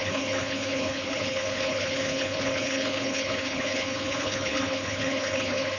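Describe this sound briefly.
Electric angle grinder with a hoof-trimming disc running and grinding a cow's hoof.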